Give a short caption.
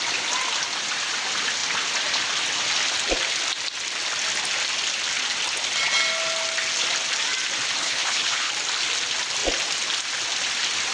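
Heavy rain pouring down steadily onto trees, leaves and waterlogged ground, an even, unbroken downpour.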